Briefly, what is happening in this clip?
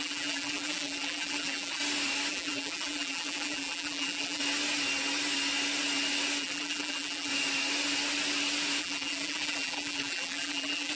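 Countertop blender's motor running steadily at one even pitch, blending a creamy drink in its glass jar.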